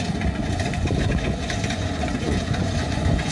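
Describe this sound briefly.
Kubota DC70 rice combine harvester running as it cuts and threshes rice, a steady engine and machinery sound.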